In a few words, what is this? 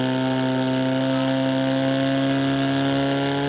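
fire pump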